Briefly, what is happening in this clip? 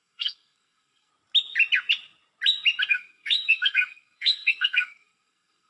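Caged decoy stripe-throated bulbul singing.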